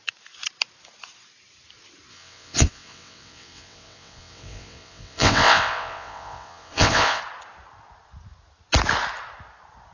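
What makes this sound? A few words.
pistol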